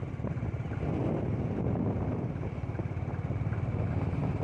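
Wind rushing over the microphone on a moving motorbike, over the steady low hum of the engine and road.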